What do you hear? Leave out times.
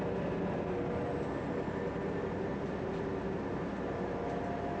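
Inside a 2003 New Flyer D60LF articulated diesel bus underway: the Detroit Diesel Series 50 engine and Allison transmission running steadily under road noise, with humming tones that drift up and down as the bus changes speed.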